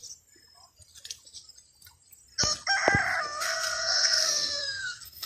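A rooster crowing once: a single long call of about two and a half seconds that starts about two and a half seconds in and falls in pitch at its tail.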